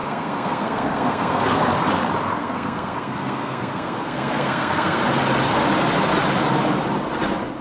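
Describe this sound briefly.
Street ambience.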